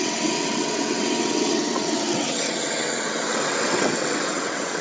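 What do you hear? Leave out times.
Wren MW44 model turboshaft turbine running steadily: a continuous rushing jet noise with a thin, high-pitched whine on top.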